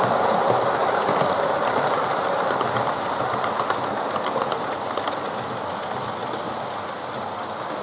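Model railway train rolling along the track, its wheels rattling and giving a few light clicks over the rail joints, growing steadily fainter as it runs away into the distance.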